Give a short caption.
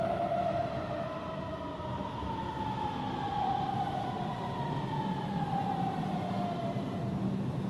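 Electric metro train's traction motors whining over the rumble of wheels on rail.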